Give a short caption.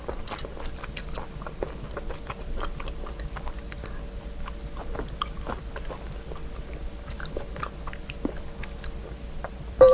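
Close-miked mouth sounds of eating: chewing and smacking on Chinese glass noodles and seafood from a bowl of spicy jjamppong ramyeon, many small wet clicks.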